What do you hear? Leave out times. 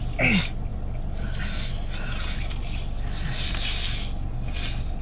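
Chewing a fried chicken sandwich with pickles: scattered crunches and mouth noises over a steady low rumble.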